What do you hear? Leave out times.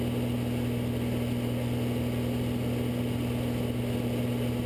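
Light propeller aircraft's piston engine and propeller droning steadily, heard from inside the cockpit.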